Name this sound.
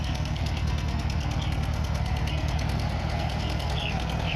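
tractor engine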